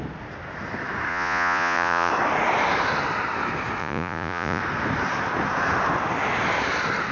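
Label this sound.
jet airliner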